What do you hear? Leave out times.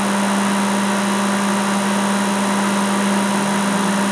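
Steady electrical mains hum in the recording, a constant low tone with fainter overtones.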